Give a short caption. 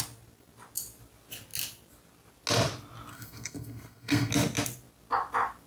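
Scattered clicks, taps and light knocks of a screwdriver, screws and the plastic cooling fan being handled as the fan is unscrewed and lifted out of an opened Dell Latitude 5520 laptop.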